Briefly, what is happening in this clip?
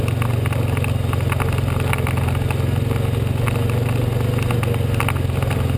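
ATV engine running steadily as the four-wheeler rolls along a dirt trail, with many small rattles and clicks throughout.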